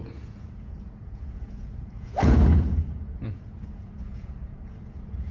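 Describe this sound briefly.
Golf driver striking a teed ball off a hitting mat.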